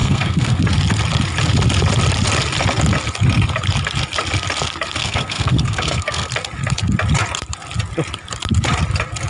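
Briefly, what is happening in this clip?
Wind buffeting the microphone of a camera on a moving bicycle, with tyre and road noise.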